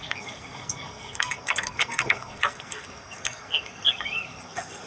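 A few short, curving bird chirps about three-quarters of the way through, over a steady high insect hum, with a quick run of sharp clicks about one and a half seconds in.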